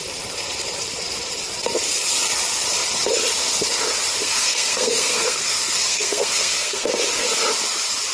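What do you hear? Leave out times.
Food frying and sizzling in a hot pot while it is stirred, with a utensil knocking and scraping against the pot in spells.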